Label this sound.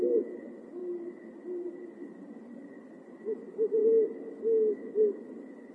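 owl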